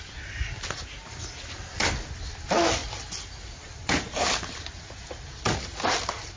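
Curved machete chopping into a felled green banana trunk: three sharp chops about two seconds apart, with fainter sounds after the first two.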